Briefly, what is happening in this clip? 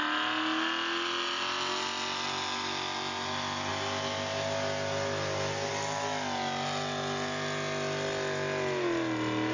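Modified pulling tractor's engine running hard under load as it drags a weight-transfer sled down the track.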